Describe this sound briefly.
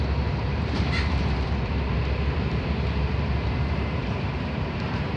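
Mercedes-Benz OM447hLA inline-six turbo diesel of an O405NH bus running under way, heard from inside the bus with road noise.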